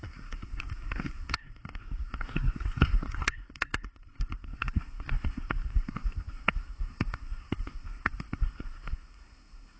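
Rapid, irregular knocks and clicks over a heavy low rumble from a camera strapped to a Pointer's back, jolted with every stride as the dog moves through grass. It starts suddenly and eases near the end.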